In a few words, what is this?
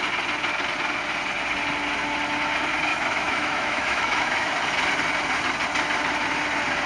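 tractor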